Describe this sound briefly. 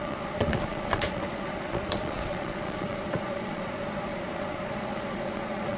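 Steady hum of a small motor, likely a tumbler cup-turner rotating the epoxy-coated tumbler.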